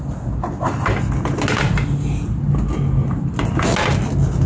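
A handful of irregular sharp clicks and light knocks as hands lift and push back the chrome tank console on a motorcycle's fuel tank, the sharpest about four seconds in.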